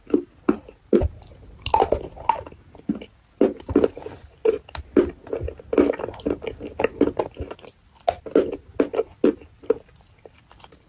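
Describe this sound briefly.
Biting and chewing a crunchy moulded chalk bar dipped in wet brown paste, very close to a clip-on microphone.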